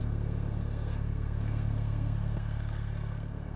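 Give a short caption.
Excavator's diesel engine running steadily under work, with a few sharp clanks.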